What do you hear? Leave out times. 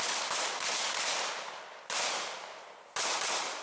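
Gunfire from several shooters firing pistols at once: dozens of sharp, irregular shots, often in quick clusters, each trailing off in an echo, with a short lull before a final burst.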